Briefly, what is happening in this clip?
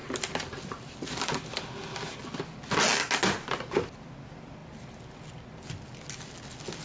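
Plastic cling wrap rustling and crinkling as it is pulled out, torn off and folded around a rice cake, with a few light clicks and knocks on the tabletop.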